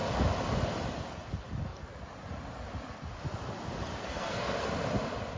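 Sea surf washing onto the shore: a steady rush of breaking waves that swells about half a second in and again near the end.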